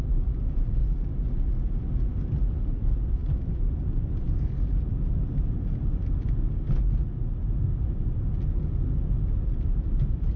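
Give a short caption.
Steady low rumble of road and engine noise inside a moving car's cabin.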